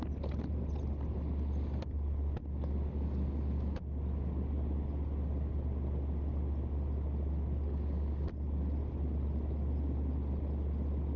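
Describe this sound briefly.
Steady road and engine rumble of a vehicle driving on the highway.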